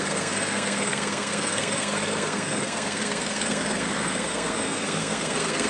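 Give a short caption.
Bell 412EPI helicopter running on the ground with its main rotor turning before lift-off. A constant high-pitched turbine whine sits over a steady rotor and engine drone, with no change in pitch or loudness.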